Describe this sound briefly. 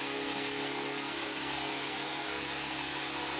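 Align T-Rex radio-controlled model helicopter running: a steady high motor whine over the hum of the spinning rotors.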